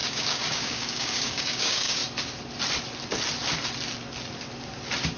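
Plastic deli packaging crinkling and rustling in irregular bursts as it is handled with plastic-gloved hands, loudest about one and a half seconds in.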